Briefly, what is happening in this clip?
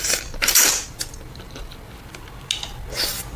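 Close-miked eating of crab with fufu and okra soup: chewing with scattered sharp cracks and clicks, some in quick clusters.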